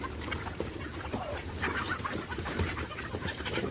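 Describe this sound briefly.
A flock of desi chickens clucking and squawking as they rush out of the coop, with a flurry of wing flaps and scratching among the calls.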